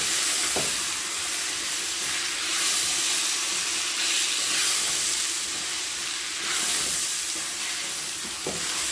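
Rice, tomato and meat frying in oil in a steel pot, sizzling steadily while a wooden spoon stirs through it.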